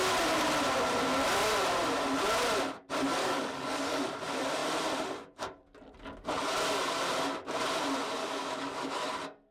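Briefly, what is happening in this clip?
Light clicks and clinks as a bimetal hole saw is fitted to a cordless drill.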